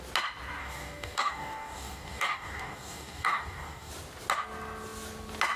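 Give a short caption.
A pointed wooden stake being hammered into frozen ground by blows on its top from above.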